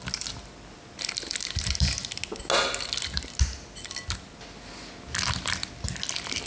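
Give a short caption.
Raw chicken pieces being stirred into thick batter in a glass bowl with a spatula: wet squelching in irregular bursts.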